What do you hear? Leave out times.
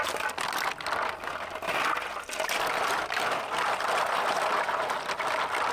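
Freshwater snails being scrubbed by hand in a bamboo basket set in a basin of water: a steady clatter of shells knocking and scraping against each other and the basket, with water sloshing and splashing.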